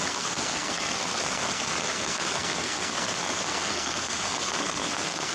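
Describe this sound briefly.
Steady rain falling on standing water and wet surfaces, an even, unbroken hiss.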